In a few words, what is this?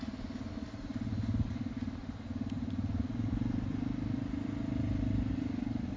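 vehicle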